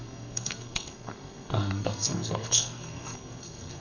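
Stylus tapping and clicking on a tablet screen as figures are handwritten: a few sharp clicks, the loudest near the end, with a brief murmured voice a little before. A low steady electrical hum runs underneath.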